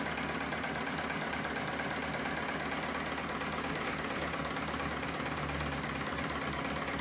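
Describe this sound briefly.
Diesel injection pump test bench running steadily, driving a six-cylinder inline injection pump for a 6D16 engine during calibration.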